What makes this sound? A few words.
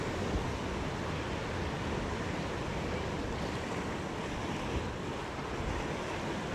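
surf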